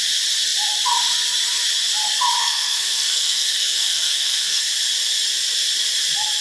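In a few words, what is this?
bird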